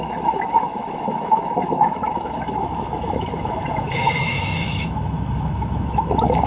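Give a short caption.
Underwater sound of scuba regulator breathing: a bubbly gurgle of exhaled air.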